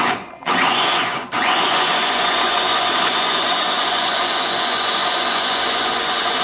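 Small electric food chopper with a glass bowl, its motor pulsed twice briefly, then running steadily with a short break just before one and a half seconds in, blades chopping raw shallots, garlic, ginger, galangal, turmeric and lemongrass down toward a paste.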